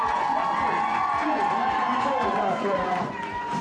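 A small crowd of people cheering and shouting together, many voices overlapping, with a steady high tone running underneath.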